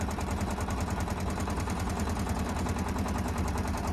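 A boat's engine running steadily, with a rapid, even chugging.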